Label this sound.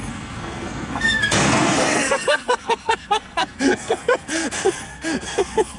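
playground equipment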